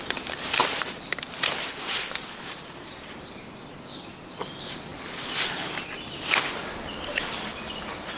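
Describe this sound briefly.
Victorinox Huntsman pocket knife whittling a wooden knife blank, thinning the blade.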